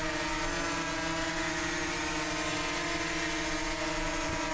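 DJI Mavic Mini quadcopter's four propellers whining steadily as the drone hovers, holding one even pitch.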